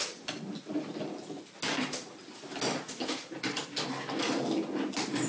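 Toy trains clacking and knocking on a wooden train track as they are pushed along by hand and set down. Irregular sharp clicks and knocks, the loudest about one and a half seconds in.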